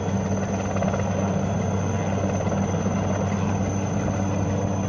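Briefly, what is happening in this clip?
Helicopter hovering close by.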